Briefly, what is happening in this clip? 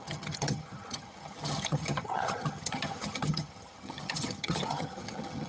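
Irregular knocks, clunks and scrapes of fishing rods and tackle being handled in a canoe, knocking against the hull.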